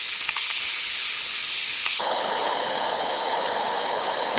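Gas torch flame hissing steadily as it heats the inner race of an old crankshaft bearing, so that the race expands for the bearing to come off. About two seconds in the hiss turns fuller and deeper, and a few light metal clicks come near the end.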